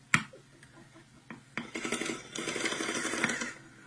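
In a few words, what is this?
BB gun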